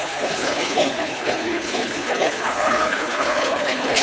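Indistinct chatter of many voices overlapping in a large gym, with no single voice standing out.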